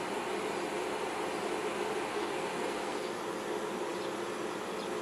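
Steady hum and whir of a standing EF65 electric locomotive's onboard auxiliary machinery, heard close up; it begins abruptly just after the start.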